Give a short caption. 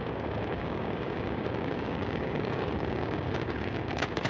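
Steady rumbling roar of the exploding Antares rocket and its fire after the failed launch.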